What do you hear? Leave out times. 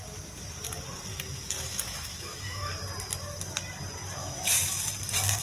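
Egg frying in a hot pan with no oil, a faint steady sizzle with small crackles.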